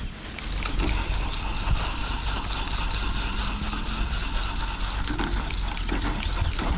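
Fishing reel being wound in steadily, a rhythmic ticking about six times a second over a low rumble.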